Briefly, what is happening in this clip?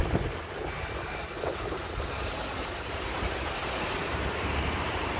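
Distant low rumble of a steam locomotive pulling out of the station, mixed with road traffic, under gusts of wind on the microphone.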